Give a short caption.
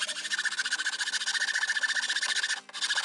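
Hacksaw blade cutting through plywood in fast back-and-forth strokes, a quick steady rasping.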